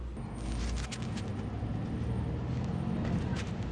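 Solaris Urbino 18 articulated city bus heard from inside the passenger cabin: a steady engine and road rumble that grows a little louder about half a second in, with scattered rattles and clicks from the bus interior.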